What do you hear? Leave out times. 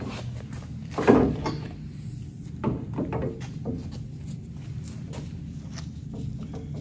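Hydraulic lift-cylinder parts knocked and set down on a metal workbench: a few brief clunks.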